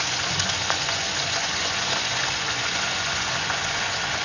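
Chopped garlic and Schezwan chutney sizzling steadily in hot oil in a kadhai, with a few faint crackles.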